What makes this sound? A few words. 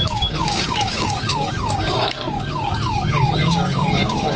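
police siren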